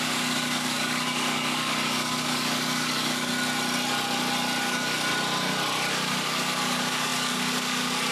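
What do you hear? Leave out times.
Powermat 3,000-watt portable generator's 212 cc single-cylinder engine running steadily on its first run, under a light load from a plugged-in work light.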